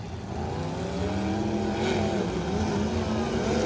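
Several demolition derby car engines running and revving together, their pitch rising and falling as the cars push and ram in the arena.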